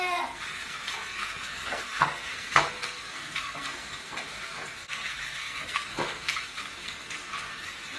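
A toddler's short squeal at the start, then the rustle of a paper sign being shaken about, with a few sharp clicks and taps over a steady hiss.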